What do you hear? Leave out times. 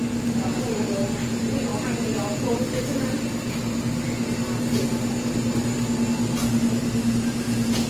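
Steady low machine hum, with faint voices in the background.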